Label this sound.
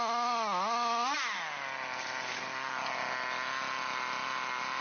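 chainsaw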